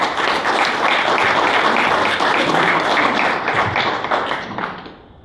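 Small audience applauding, the clapping thinning and dying away near the end.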